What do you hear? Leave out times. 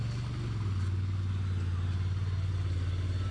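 ATV engine idling with low, even pulses.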